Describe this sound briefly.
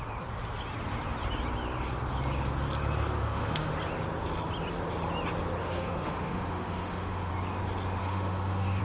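Insects chirring steadily at a high pitch.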